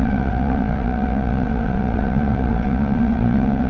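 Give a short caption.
Running noise inside a moving electric commuter train: a steady low rumble with a constant hum.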